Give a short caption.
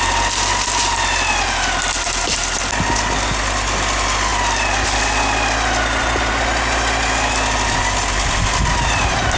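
Hyundai Galloper 4x4 engine running low and steady, with a whine over it that rises and falls in pitch again and again.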